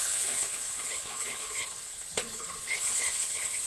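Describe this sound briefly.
Soy sauce and oyster sauce sizzling in hot oil in a wok while a metal spatula stirs and scrapes the pan.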